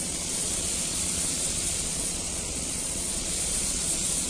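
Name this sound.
spray gun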